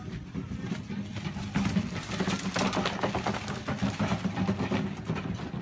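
A steady low mechanical hum, with dense crackling and rustling from about two seconds in that lasts a couple of seconds.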